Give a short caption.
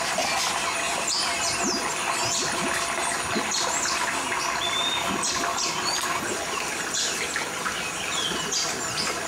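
Forest ambience of many birds chirping and calling, short high chirps scattered throughout.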